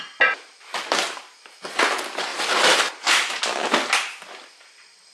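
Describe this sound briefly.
Plastic-wrapped food packages and cardboard boxes being handled and set down on a wooden table.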